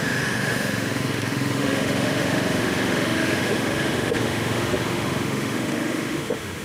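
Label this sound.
vehicle engine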